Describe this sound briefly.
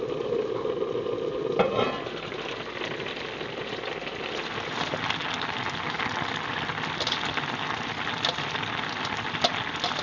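Spicy beef soup (yukgaejang) boiling in a Staub cast-iron pot on a gas burner.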